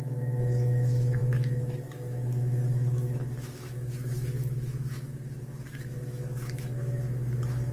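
A steady low hum, swelling and easing a little, with faint chewing and soft ticks of someone eating a potato skin.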